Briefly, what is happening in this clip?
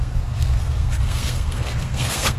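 Gloved hand pressing and smearing hydraulic cement into holes in a concrete wall: irregular soft scraping and rubbing strokes, over a steady low hum.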